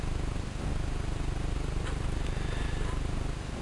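Steady low rumble of an idling vehicle engine, heard from inside the cab.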